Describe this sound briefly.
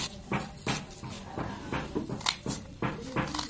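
Kitchen knife chopping an onion on a wooden cutting board.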